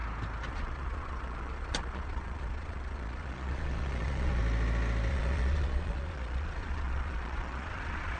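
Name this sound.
car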